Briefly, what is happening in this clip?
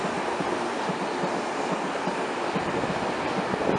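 Berlin U-Bahn train running past close by, a steady rush of wheel and rail noise with repeated knocks from the wheels.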